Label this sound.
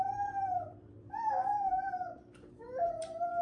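howl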